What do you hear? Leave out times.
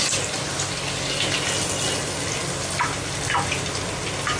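Hot oil bubbling and crackling lightly in a steel pan as deep-fried chicken lollipops are lifted out with a steel slotted ladle, with scattered small ticks.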